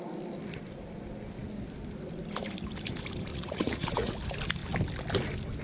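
A hooked trout thrashing and splashing at the surface, a run of sharp splashes from about two and a half to five seconds in, over a steady low rumble.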